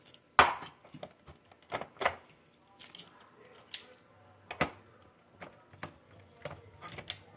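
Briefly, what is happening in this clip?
Screwdriver backing screws out of an R-Com Pro 20 incubator's plastic housing, with irregular sharp clicks and clatters of the tool, screws and plastic parts being handled.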